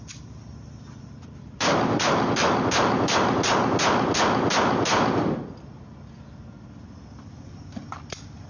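Workshop-made semi-automatic pistol fired in rapid single shots, about a dozen at roughly three or four a second, emptying a magazine. A few faint clicks follow near the end.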